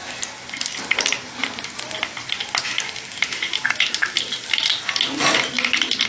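Cumin seeds frying in hot oil in a pan: a steady sizzle with crackling pops that come thicker from about half a second in. The pops are the seeds spluttering, the tempering stage before the onions go in.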